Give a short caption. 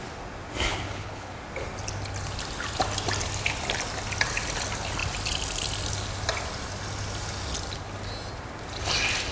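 Water trickling and splashing, with small scattered clicks of handling, over a low steady hum.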